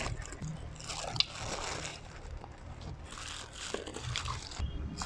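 Close-up biting and chewing of a steamed chicken wing, with irregular soft crunches and mouth smacks and one sharp click about a second in.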